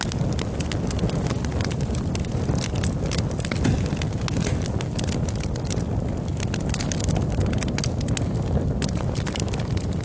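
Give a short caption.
Quilled paper artwork burning: a steady low rush of flame with sharp crackles and pops scattered throughout.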